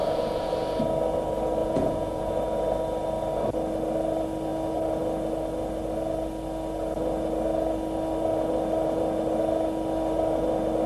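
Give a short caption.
Hydraulic power unit running with a steady hum of several constant tones.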